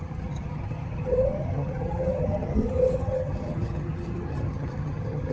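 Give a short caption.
Electric multiple unit pulling away from a station.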